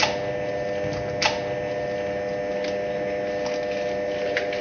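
Steady machinery hum made of several even tones. Over it come a few sharp clicks and clinks from a metal oil-filter housing and its parts being handled; the two loudest are about a quarter second in and about one and a half seconds in.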